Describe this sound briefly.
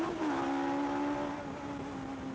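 Westfield Megabusa's Suzuki Hayabusa motorcycle four-cylinder engine under hard driving, heard from the open cockpit. The engine note climbs and drops several times as the car accelerates, shifts and lifts for corners, with louder full-throttle stretches.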